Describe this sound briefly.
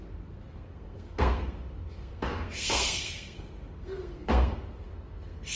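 One-arm kettlebell overhead reps.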